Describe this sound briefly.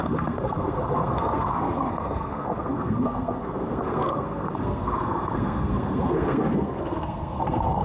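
Underwater ambience: a low, steady rush of water with gurgling.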